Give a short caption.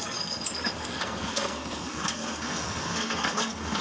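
Diesel engines of crawler excavators running steadily, overlaid by many irregular hard clinks and clatters of rock against rock and steel as the buckets handle boulders.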